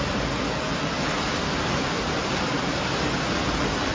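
Flash floodwater rushing through a street in a fast, churning torrent, a steady, even rush of water.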